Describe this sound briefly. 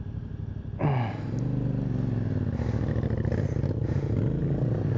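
Motorcycle engine running close by.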